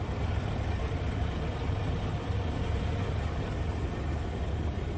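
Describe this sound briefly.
Scania P280 truck's five-cylinder diesel engine idling steadily.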